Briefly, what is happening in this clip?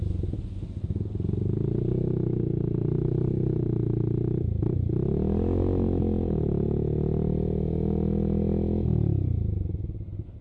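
Yamaha R15 V3's single-cylinder engine, through an aftermarket exhaust, pulling at low speed. The engine note eases off and picks up again several times as the throttle is closed and reopened.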